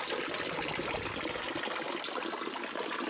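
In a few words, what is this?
fountain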